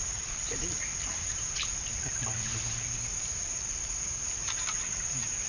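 Steady, high-pitched chorus of insects in tropical vegetation, running unbroken. A few faint sharp clicks of a knife on a board come through, about two seconds in and again near the end.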